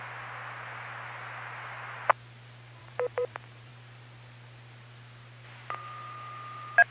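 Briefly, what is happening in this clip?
DTMF touch-tone control tones over a radio link with steady background hiss.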